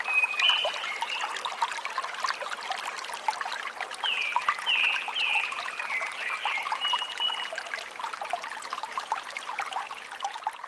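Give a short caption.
A small stream trickling faintly and steadily, with an animal's short high chirps coming in four quick runs of several calls each.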